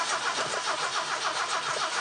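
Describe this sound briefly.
1968 BMW 1602's four-cylinder engine being cranked on the starter in several tries, sputtering as it tries to catch on a freshly fitted Weber carburetor.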